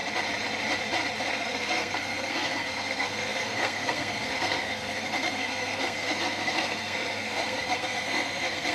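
YORK PS-100 NA jet water pump running with a steady, loud mechanical noise and a high whine. The noise comes from its worn, rusted motor bearing.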